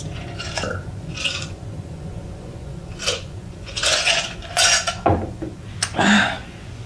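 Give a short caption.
A person gulping sparkling water from a glass.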